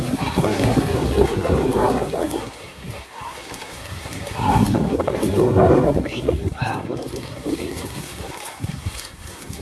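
Horses walking over grass and dirt, their hooves clip-clopping, with wind gusting on the microphone. A few short rising-and-falling tones come about five and seven seconds in.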